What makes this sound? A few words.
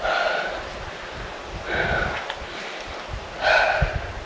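breathing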